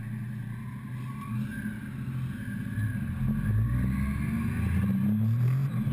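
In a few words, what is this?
motorcycle engine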